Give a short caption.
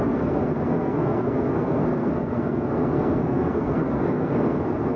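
Steady cabin noise of an airliner in flight: the even, deep rush of engines and airflow heard inside the passenger cabin, with no breaks or changes.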